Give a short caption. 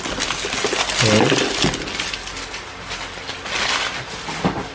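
Clear plastic shrink wrap being torn and peeled off a cardboard box by hand, crinkling and crackling in irregular bursts throughout.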